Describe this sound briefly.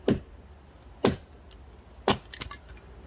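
Hatchet chopping into a log.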